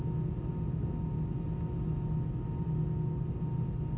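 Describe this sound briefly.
Cabin noise inside an Airbus A319: a steady low rumble with a constant engine hum.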